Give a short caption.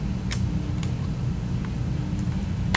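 A few small clicks of a 5/32 Allen wrench being fitted into the notch of a 1911's two-piece guide rod.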